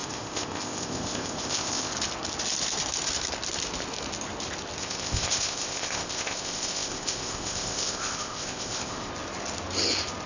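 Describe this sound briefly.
Slate chippings clattering and crunching in many quick irregular clicks under miniature labradoodle puppies scampering and tussling.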